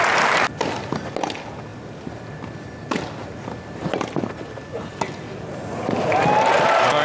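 Tennis rally: rackets strike the ball about five times, each a sharp single crack a second or so apart, over a hushed crowd. Near the end, crowd applause and cheering rise as the point ends.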